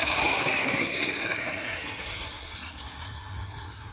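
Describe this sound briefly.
3D-printed Eclipson Model T RC plane passing by under power.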